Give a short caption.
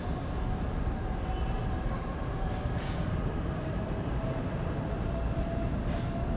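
City street ambience.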